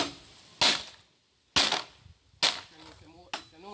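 Machete blade chopping into a bamboo pole: five sharp, loud cracks, roughly one a second.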